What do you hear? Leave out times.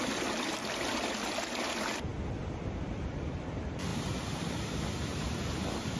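Running water, a steady rushing of a small stream over rocks and of a swollen river, with no speech.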